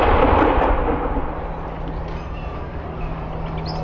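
The rolling echo of a 105 mm L118 light gun's blank salute round, loud at first and dying away over about two seconds.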